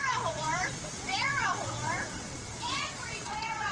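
A high-pitched voice yelling in three long calls that swoop up and down in pitch.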